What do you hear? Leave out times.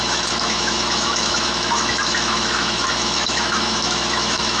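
Water trickling steadily in an aquarium.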